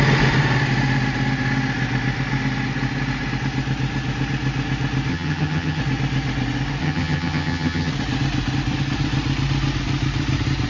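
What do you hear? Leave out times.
Ducati 1299 Panigale S's 1285 cc V-twin with an Akrapovic exhaust starting.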